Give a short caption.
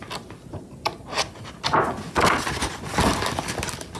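Paper pages of a picture book being turned and handled.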